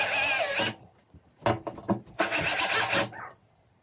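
Bosch cordless drill-driver with a Torx T15 bit running twice, about a second each time, undoing screws in a hob's stainless steel top plate, with a few sharp clicks between the two runs.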